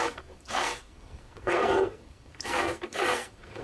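Small hobby servos driving the 3D-printed plastic eyelids of a robot Spider-Man head open and shut: several short whirring bursts, each under half a second, with short pauses between them.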